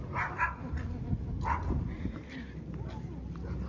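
A dog behind a house gate barking a few short times in the first two seconds, agitated by a small dog being walked past it, over a steady low rumble of street traffic.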